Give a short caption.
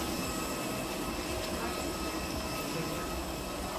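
Steady drone of aircraft and jet-bridge machinery while passengers walk off a plane.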